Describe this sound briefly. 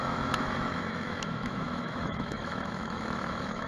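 Briggs & Stratton LO206 single-cylinder four-stroke kart engine running steadily under racing load, heard from on board.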